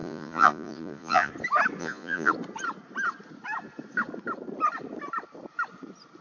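Hunting dogs barking in short, high yelps, about two a second, as they run across the clearing; the yelping stops shortly before the end.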